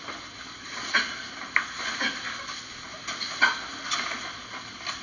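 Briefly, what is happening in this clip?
A boxer shadowboxing, heard through a phone's speaker.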